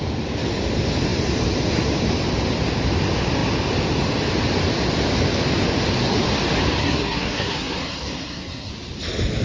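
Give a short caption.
Ocean surf breaking and washing up a sandy beach, a steady rush of waves with wind on the microphone.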